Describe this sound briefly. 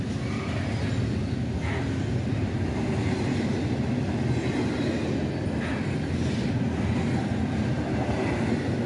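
Double-stack intermodal freight train's container well cars rolling past close by: a steady, loud rumble of steel wheels on rail, with faint wheel squeal now and then.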